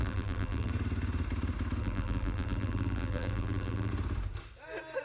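Dirt bike engine running steadily on the stand, then cutting out abruptly about four and a half seconds in as the newly fitted kill-switch lanyard shuts it off.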